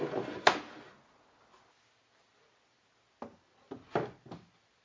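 Wooden parts being handled in a plywood sharpening stand: a scraping slide ending in a sharp wood knock about half a second in, then three or four lighter knocks as the OSB top panel is set down into place near the end.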